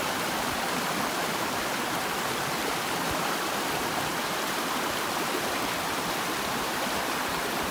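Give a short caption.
Small rocky creek rushing and splashing over stones, a steady, unbroken flow of water.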